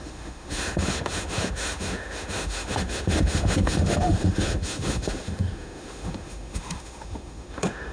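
Petrol-soaked rag rubbed back and forth in quick strokes along a painted steel bicycle frame tube, scrubbing off old sticker glue. The rubbing dies away about five and a half seconds in, and a single sharp click follows near the end.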